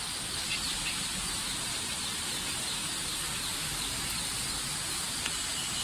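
Steady hiss of rain falling, with a few faint bird chirps over it.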